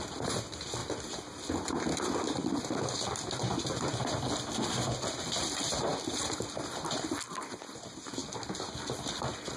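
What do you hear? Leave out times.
A litter of puppies scampering on a tiled floor: many quick taps and scrabbles of paws and claws, with a few short low puppy noises among them.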